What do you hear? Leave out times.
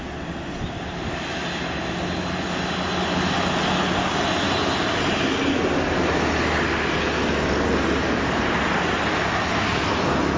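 Road traffic passing close by, with buses, cars and motorcycles driving past.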